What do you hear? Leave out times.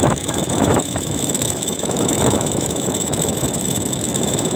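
Wind buffeting the phone's microphone while riding along a road.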